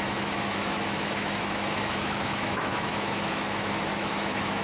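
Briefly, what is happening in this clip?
Large sawmill log bandsaw running steadily with a continuous hum, while red meranti timber is handled around it. A few short knocks stand out.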